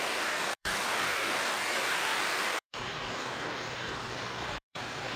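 Steady, loud static-like hiss, broken three times by sudden split-second cut-outs to silence; it runs a little quieter after the second cut-out.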